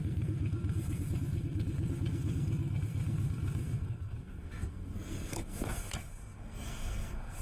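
Harley-Davidson motorcycle's V-twin engine pulsing at low speed as the bike rolls in, then dropping to a quieter idle about halfway through. Three sharp clicks come about five and a half seconds in.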